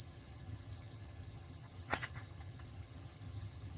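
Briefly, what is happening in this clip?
A steady, high-pitched chorus of insects droning without a break.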